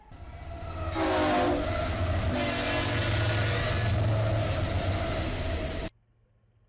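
Union Pacific freight train passing at speed, with rumble and rail noise. Its diesel locomotive's multi-chime horn sounds in two blasts about a second apart. The whole sound cuts off suddenly about five and a half seconds in.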